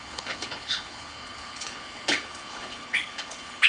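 Pet parrots making a few scattered short chirps and clicks, the loudest one just before the end.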